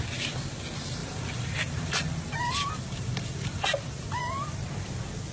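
A cat meowing briefly two or three times, each call short and bending up then down in pitch, with several sharp clicks or knocks between the calls over a low steady hum.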